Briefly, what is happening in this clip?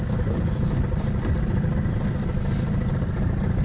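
Small boat's outboard motor running steadily, a continuous low rumble.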